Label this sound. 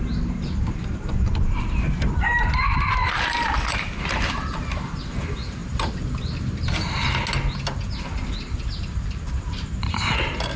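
rooster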